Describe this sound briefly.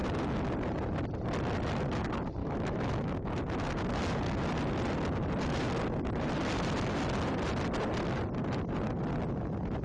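Heavy wind buffeting the microphone, loud enough to overload the recording, with gusts coming and going.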